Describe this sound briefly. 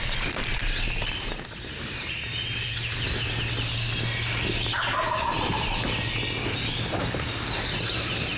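Wild turkey gobbler gobbling.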